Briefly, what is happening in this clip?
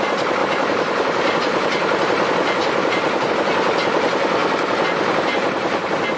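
A boat's engine running steadily, heard from on board.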